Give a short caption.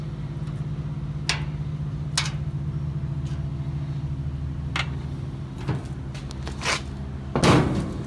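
Scattered clicks and knocks from hands working on a Coyote stainless steel gas grill.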